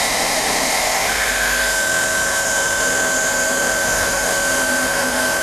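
Hot-air plastic welding torch blowing steadily while a plastic filler rod is melted into a crack in a motorbike fairing panel. A thin steady whine joins the rush of air about a second in.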